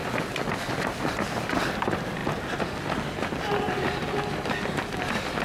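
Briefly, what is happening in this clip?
Footsteps of many runners in a half marathon hitting asphalt, a continuous patter of quick strikes as a pack passes close by, with voices in the background.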